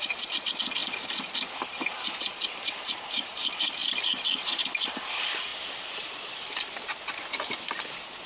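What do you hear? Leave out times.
Hand chisel cutting and scraping the wood of a carved wooden cup (kuksa) held in a bench vise.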